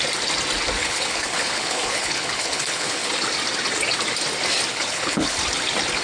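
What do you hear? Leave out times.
Water trickling and sloshing as a wet towel is wrung out over a metal basin of water.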